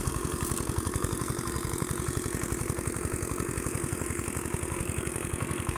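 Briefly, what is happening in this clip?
A small engine running steadily at idle, with a rapid, even pulsing.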